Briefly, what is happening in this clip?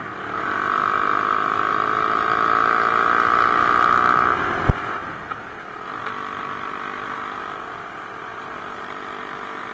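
Mash Cafe Racer 250's single-cylinder engine running at road speed, heard from a bike-mounted camera with wind noise.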